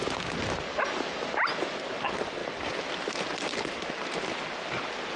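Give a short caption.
Tracking dog on a leash giving several short, rising whines over steady rustling of dry grass and brush underfoot.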